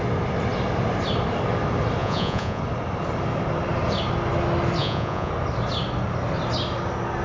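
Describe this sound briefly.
Tri-Rail double-deck commuter train pulling away from the station with a steady rumble.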